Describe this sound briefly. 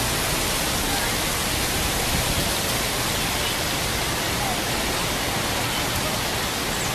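Fountain water jets spraying and splashing into a pond: a steady hiss of falling water.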